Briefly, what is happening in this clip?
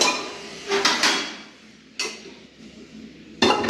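Metal cookware, pressure cookers and steel utensils, clanking and clattering over and over as they are handled, stacked and set down.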